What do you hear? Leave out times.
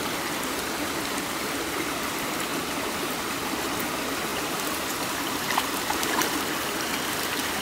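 Stream flowing steadily.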